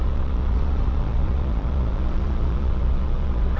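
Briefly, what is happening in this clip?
Steady low hum and air noise of an indoor hall.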